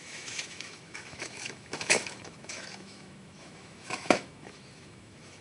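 Light scraping and rustling in a cardboard box as a turtle is handled, then two sharp knocks about two seconds apart: the turtle's hard shell striking the box and the tile floor.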